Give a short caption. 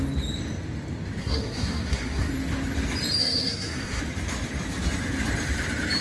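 A freight train of Indian Railways BCN covered goods wagons rolls past close by. Its wheels rumble and clatter steadily over the rail joints, with short high squeals from the wheels now and then.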